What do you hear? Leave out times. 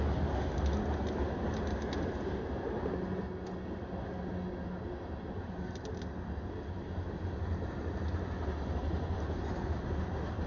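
Covered hopper cars of a CSX freight train rolling past close by.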